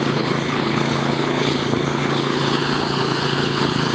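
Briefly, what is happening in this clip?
Toro Power Max two-stage snow blower's engine running steadily while clearing snow, a constant engine drone with a rushing hiss over it.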